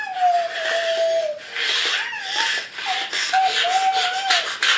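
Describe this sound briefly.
High-pitched whining: several drawn-out calls with sliding pitch over breathy noise.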